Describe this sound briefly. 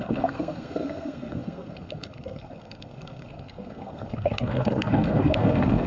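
Scuba regulator underwater.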